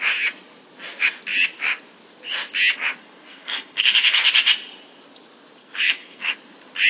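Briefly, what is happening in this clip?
Eurasian magpies calling in short, scattered calls.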